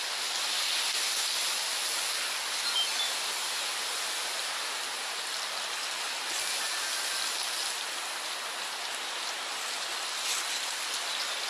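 Running stream water, a steady rushing.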